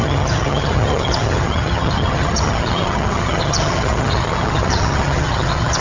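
Low wind rumble buffeting the microphone, with a stronger gust about five seconds in. Short high chirps repeat about once a second over it.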